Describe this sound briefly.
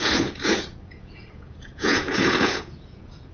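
Cold soba noodles slurped up from a cup of dipping sauce.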